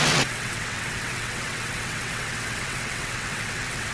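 Steady hiss of an aircraft radio and intercom audio feed between ATC transmissions, with a slightly louder burst in the first half second as a transmission ends.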